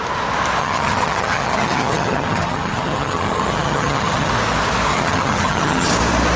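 Cars passing close by on a road: tyre and engine noise swells as one goes past about one and a half seconds in and again as more pass near the end, over a steady low traffic hum. A single short knock a little past halfway.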